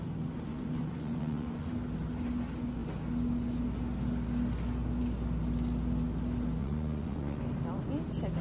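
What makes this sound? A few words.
shopping cart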